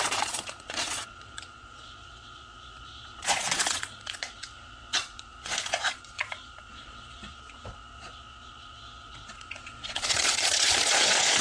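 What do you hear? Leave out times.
Handling of boxed packaging: a cardboard box is opened and clear plastic bags crinkle in short, scattered bursts.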